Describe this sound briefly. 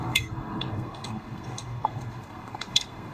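Dishes, glasses and cutlery clinking and knocking on and off as they are handled.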